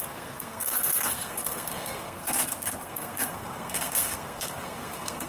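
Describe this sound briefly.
Steel tire chain links clinking and rattling as they are worked tight around a snowblower tire: irregular sharp metallic clicks and jingles.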